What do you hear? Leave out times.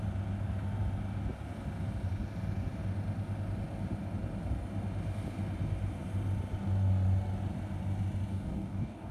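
Skid steer loader's engine running without a break, its pitch and loudness rising and falling a little as the machine is driven and worked.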